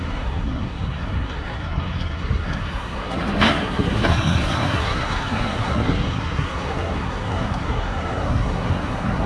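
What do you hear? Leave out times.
City street traffic: road vehicles driving past in a steady rumble of engines and tyres.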